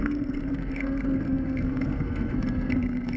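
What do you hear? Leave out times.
Electric scooter riding along a paved lane: a steady motor hum that drifts slightly up and down in pitch with speed, over a constant low rumble.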